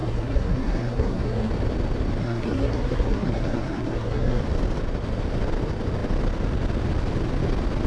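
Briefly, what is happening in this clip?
Steady wind rush and road noise of a motorcycle ride, heard through a helmet-mounted action camera's microphone.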